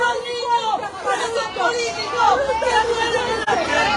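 Several people's voices talking and shouting over one another, no single phrase clear.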